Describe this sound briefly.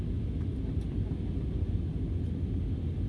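Steady low rumble of an airliner's engines and rushing air, heard from inside the passenger cabin.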